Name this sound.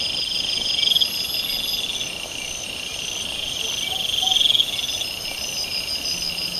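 owl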